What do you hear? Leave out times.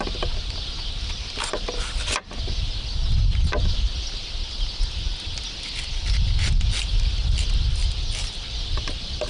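Chef's knife cutting a red pepper on a wooden cutting board: irregular sharp taps of the blade against the board, over a steady high hiss.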